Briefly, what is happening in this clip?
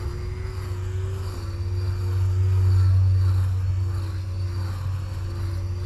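Cordless electric grass trimmer (a battery-powered Makita replica) running with a steady motor whine.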